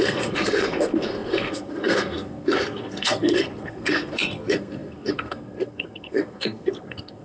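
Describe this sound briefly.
Close-up chewing of crunchy hot cocoa cereal with marshmallows in milk.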